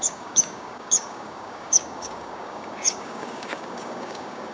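A squirrel up the tree scolding with sharp, high-pitched chirps, about half a dozen at irregular intervals, each short and dropping slightly in pitch.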